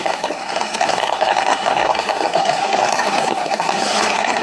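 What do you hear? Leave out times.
Two Top Fuel dragsters' supercharged nitromethane V8 engines idling after their burnouts, a steady, fast, rattling crackle.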